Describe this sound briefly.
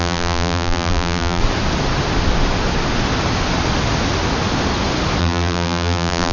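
Steady, even hiss of wind.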